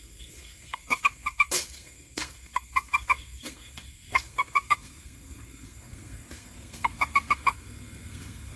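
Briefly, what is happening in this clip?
A frog calling at night.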